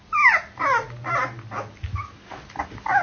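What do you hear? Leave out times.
Great Swiss Mountain Dogs whining.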